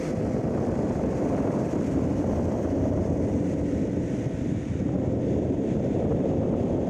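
Rough sea surf breaking and washing over shoreline rocks as a steady low rumble, with wind buffeting the microphone.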